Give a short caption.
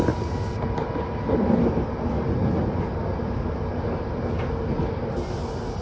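London Underground 1972 Stock train heard from on board, running with a steady low rumble and scattered clicks from the wheels on the rails.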